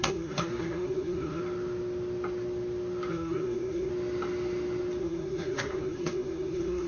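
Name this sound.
sewing machine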